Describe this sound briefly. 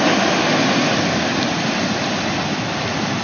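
Heavy storm surf.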